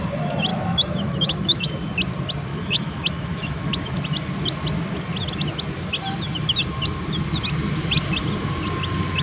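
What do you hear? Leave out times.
Young chicks peeping again and again in short, high cheeps while they feed, with a few sharp clicks. A steady low hum runs underneath.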